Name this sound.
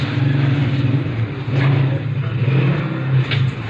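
motor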